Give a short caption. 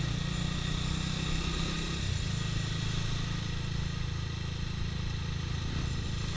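Bajaj Pulsar 200 DTSI single-cylinder engine running under way.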